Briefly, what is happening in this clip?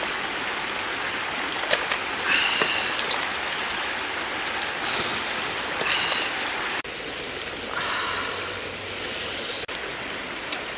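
Steady rush of flowing water, with a few sharp knocks scattered through it.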